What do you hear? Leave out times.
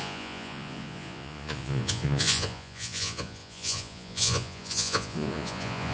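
Kitchen knife tapping on a wooden cutting board while cooked beef is cut up: a scatter of sharp knocks, some in quick succession, over a steady low hum.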